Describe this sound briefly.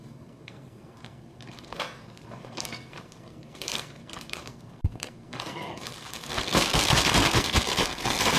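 A clear plastic bag of catfish nuggets and breading shaken hard to coat them.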